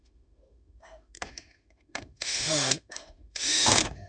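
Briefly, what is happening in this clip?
Cordless drill backing screws out of a wooden crate's support braces in three short bursts, the motor whining up and winding down in pitch each time.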